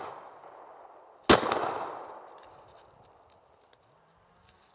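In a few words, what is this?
shotgun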